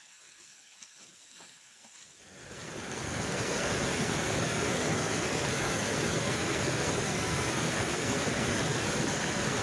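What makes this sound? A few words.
stream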